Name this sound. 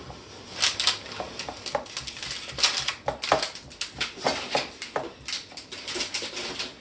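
spatula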